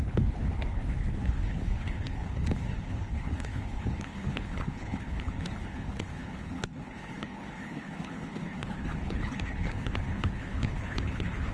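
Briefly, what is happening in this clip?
Floodwater rushing into a cleared street storm drain, mixed with wind buffeting the microphone and scattered small taps.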